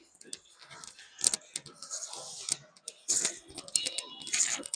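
Gym sounds during a heavy set of barbell overhead press: scattered metallic clicks and clinks from the loaded bar, with short forceful breaths about once a second as the reps go up.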